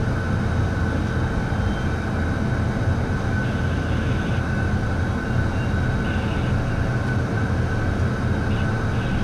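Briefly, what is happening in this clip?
Beechcraft Premier 1A's twin turbofan jet engines idling during a slow taxi, heard from inside the cockpit.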